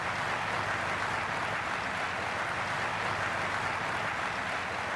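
A large audience applauding: a steady, dense wash of many people clapping.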